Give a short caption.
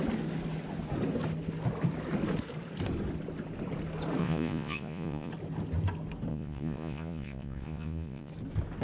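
Steady low hum aboard an outboard fishing boat, with wind on the microphone and a wash of water noise. A few knocks from handling the rod and reel break through.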